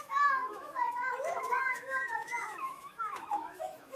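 Children's voices talking and calling out, high-pitched, running on through the whole stretch.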